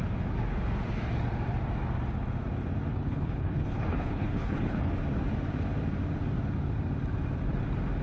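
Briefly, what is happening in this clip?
Yamaha XMAX 300 scooter's single-cylinder engine running steadily while riding, with wind and road noise over it.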